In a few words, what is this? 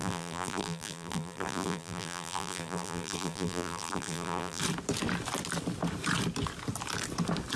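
slime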